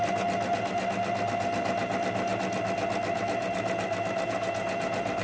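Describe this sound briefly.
Electric sewing machine running steadily, stitching a narrow zigzag hem along the edge of a fabric ruffle.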